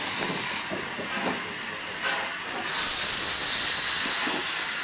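FS Gr.981 rack steam tank locomotive passing at walking pace. About three seconds in, a loud burst of steam hissing starts suddenly from low at the front of the engine, typical of open cylinder drain cocks, holds for about a second and a half, then fades.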